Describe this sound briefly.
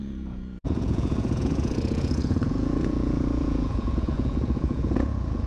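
Supermoto motorcycle engine running under way, recorded on the rider's helmet camera, with steady road and wind noise.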